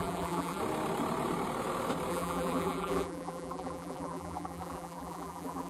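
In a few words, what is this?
vehicle engine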